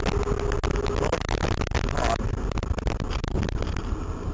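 Wind buffeting the microphone and road rumble from an e-bike riding at speed, with frequent small knocks and rattles from the bike and road. A steady whine fades out about one and a half seconds in.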